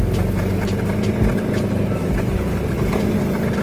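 Car engine humming steadily with road noise, heard from inside the moving car's cabin, with light clicks and rattles every so often.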